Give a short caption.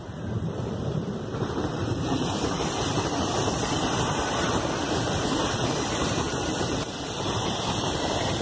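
A Great Western Railway Intercity Express Train passes close by at speed, making a steady rush of wheels on rail and moving air.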